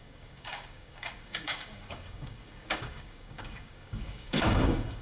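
Scattered light clicks and knocks, then a louder rubbing thump about four and a half seconds in: handling noise from a battery being swapped in the recording gear.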